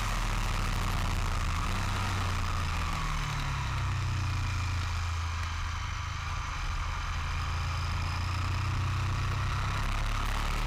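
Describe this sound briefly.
Motorcycle engine running at speed with loud wind and road rush on the onboard microphone.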